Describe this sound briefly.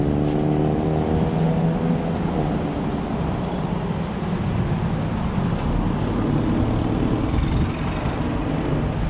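Road vehicle driving noise: a steady low rumble of engine and tyres.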